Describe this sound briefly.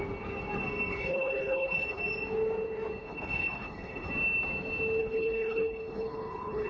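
Cass Scenic Railroad passenger cars rolling slowly past on curved track, their wheels squealing in several held tones that rise, fall and overlap over a steady rolling rumble.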